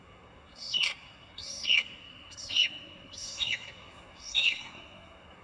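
Bald eagle calling: five high, shrill notes about a second apart, each sliding downward in pitch.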